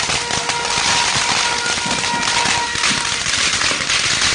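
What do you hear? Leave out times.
Several crackling fountain fireworks burning at once: a dense, continuous crackle of rapid pops over a hiss of spraying sparks.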